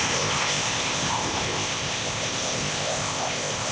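Steady background hum and hiss with a few faint held low tones, no clear events.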